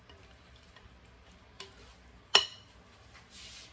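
Kitchen dish handling: one sharp clink of a utensil or dish against a bowl a little past halfway, ringing briefly, over a low steady hum.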